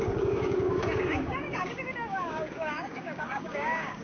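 A motor vehicle engine running with a rapid low pulsing, its pitch falling as it dies away about one and a half seconds in. Several voices then talk over one another.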